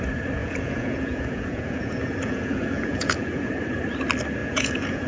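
A person chewing a mouthful of food close to the microphone, with a few crisp crunches about two and a half, three and a half and four and a half seconds in, over a steady rush of jacuzzi water.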